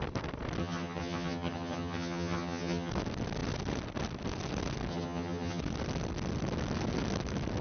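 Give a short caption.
Wind rushing over a helmet-mounted microphone on a moving 2019 Suzuki V-Strom 650, with the bike's 645 cc V-twin engine running underneath.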